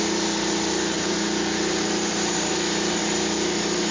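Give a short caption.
Carpet-cleaning extraction machine running steadily as its wand sucks water back out of the carpet.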